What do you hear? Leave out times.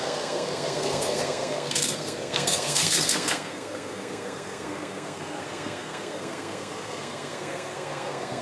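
Miele C3 canister vacuum cleaner running steadily, with bursts of rattling clatter as small plastic Lego bricks are sucked up through the floor head and hose.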